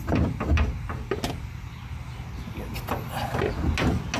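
A handful of short clicks and knocks as an Air Lift 1000HD air bag and its puck are pushed by hand up into a pickup's rear coil spring.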